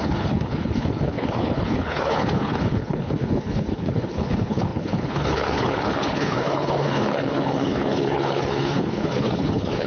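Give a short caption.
PZL W-3A Sokol helicopter in display flight: its main rotor beats rapidly and steadily over the running turbine engines.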